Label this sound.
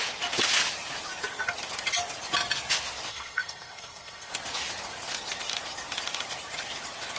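metal parts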